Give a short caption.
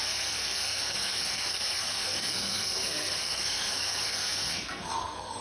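Multi-head bottle filling machine running orange juice into a row of glass bottles through its nozzles.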